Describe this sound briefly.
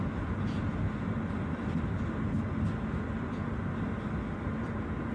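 London Underground Jubilee line train running with a steady rumble as it slows into a station.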